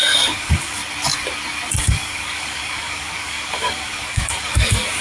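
Computer keyboard keys clicking about six times, some in quick pairs, with pauses between.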